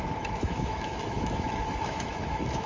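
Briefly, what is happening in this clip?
Bicycle rolling fast on a paved road: wind rushing over the microphone and tyre noise, with a steady thin whine and a few sharp knocks from bumps.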